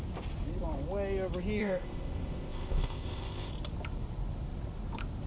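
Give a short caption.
Steady low rumble of wind and water around a small open fishing boat, with a few faint clicks and a couple of short high chirps.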